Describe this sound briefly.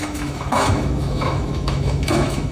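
3M Adflo powered air-purifying respirator blower running with a steady whine; a button press sets off a short beep.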